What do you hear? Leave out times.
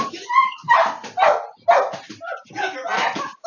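Pit bull puppy barking and scuffling as she leaps at and tugs on a bite toy.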